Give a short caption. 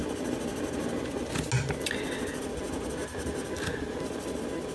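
Violet Prismacolor coloured pencil shading on paper with light pressure, faint scratchy strokes that build up a layer.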